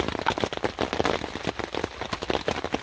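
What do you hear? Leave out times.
Rain and water dripping in wet woodland: an irregular patter of drops.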